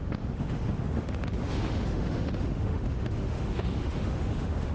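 Heavy wind buffeting on the microphone of a camera outside a moving vehicle's window, with scattered sharp ticks through it.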